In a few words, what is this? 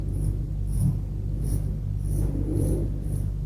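straight razor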